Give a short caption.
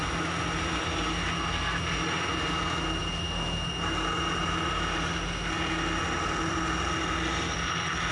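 CNC router spindle running steadily as its bit mills a thermocol (polystyrene foam) block, a constant high whine over a low machine hum.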